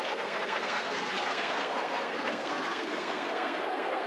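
Jet aircraft flying a display pass overhead: a steady rushing roar of jet engine noise that eases slightly near the end as the aircraft pulls away.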